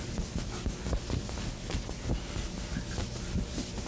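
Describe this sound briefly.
Writing on a lecture board.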